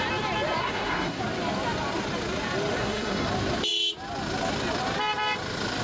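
Car horn sounding in short toots, about three and a half seconds in and again briefly just before the end, over a crowd of men talking.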